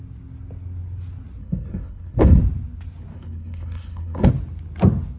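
Toyota Sequoia SUV door shut with a loud thunk, then the front door unlatched by its outside handle and opened, with two sharp knocks a little over half a second apart.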